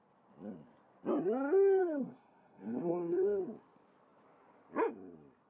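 Siberian husky "talking": a few drawn-out, howl-like calls that rise and then fall in pitch, then a short sharp bark about four and a half seconds in. The dog is asking for its dinner.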